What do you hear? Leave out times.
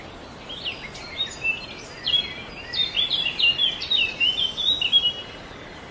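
Songbirds singing in three bouts of rapid high chirping notes over a steady background hiss.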